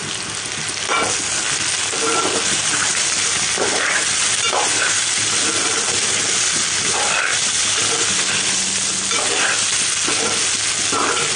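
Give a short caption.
Fried peanuts and roasted chana dal tipped from a steel tin into a pan of frying ivy gourd, pattering in with a few clicks.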